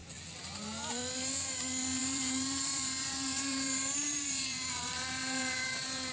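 A small engine revs up about half a second in, then runs at a steady high speed with a droning whine.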